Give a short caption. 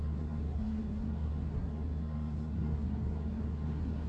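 Honda 30 hp four-stroke outboard motor running steadily at speed, driving a small boat, with water rushing along the hull.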